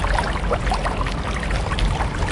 彌陀漁港, Mituo Dist., Kaohsiung City - At the pier
At the pier, Sound of the waves, Construction sound
Zoom H2n MS+XY
Kaohsiung City, Taiwan